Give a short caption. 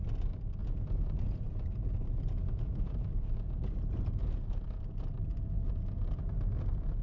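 Car driving on a gravel dirt road, heard from inside the cabin: a steady low rumble from the tyres and engine, with many small clicks and knocks from the rough surface.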